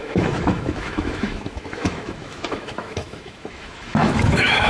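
Footsteps, scuffs and knocks of a hiker climbing over rock through a tight cave passage, in an uneven rhythm. About four seconds in a much louder scuffing begins.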